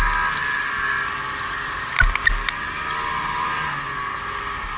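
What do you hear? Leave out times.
Snowmobile engine running along a trail, its pitch rising and falling with the throttle.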